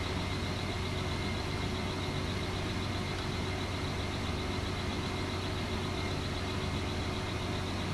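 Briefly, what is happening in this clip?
Steady low machine hum with a few faint steady higher tones over it, unchanging throughout.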